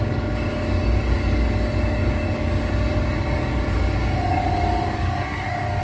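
Refrigeration rack compressors running steadily under full load, a constant low hum laced with steady tones, just as the liquid line is closed for a pump down. A faint steady whine grows stronger near the end.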